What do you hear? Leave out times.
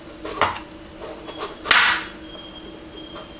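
A kitchen knife slicing thick peel off a citron, the blade knocking on a wooden cutting board in about six separate, irregular strokes.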